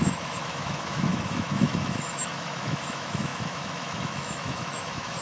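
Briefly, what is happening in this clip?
Diesel farm tractor engine running steadily at low speed as it slowly pulls a mechanical transplanter.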